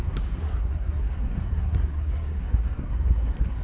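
Steady low hum and rumble of the recording's background noise, with a faint click about a third of a second in and another about two seconds in.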